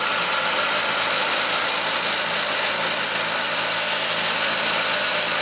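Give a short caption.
A wood lathe running steadily while a hand-held chisel cuts into a spinning wooden spindle, making a continuous mechanical hum and scrape.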